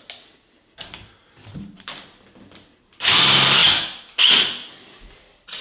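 Cordless power screwdriver driving a long wood screw through a steel door hinge into the wooden door frame. It gives one run of just under a second, then a short burst about a second later as the screw is snugged down, after a few light clicks of handling.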